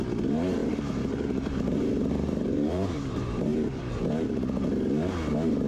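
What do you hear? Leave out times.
Dirt bike engine under way on a trail, its pitch rising and falling continually as the throttle is worked on and off.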